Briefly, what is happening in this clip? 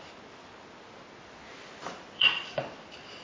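Wooden picture-frame strips being set into a plywood and MDF clamping jig: scattered light knocks and clacks of wood on wood.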